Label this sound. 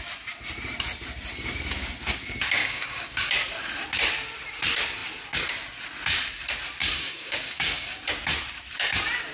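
knocks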